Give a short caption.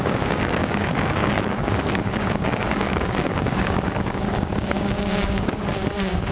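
DJI Phantom 2 quadcopter's motors and propellers droning steadily in flight, a low hum under heavy wind buffeting on the onboard microphone.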